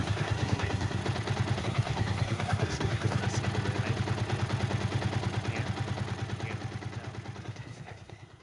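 Yamaha Vixion's single-cylinder four-stroke engine idling steadily, a quick even beat of about ten pulses a second, fading out near the end.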